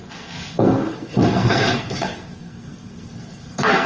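Handling noise: a few sharp clattering knocks, about a second in, again shortly after, and twice more near the end.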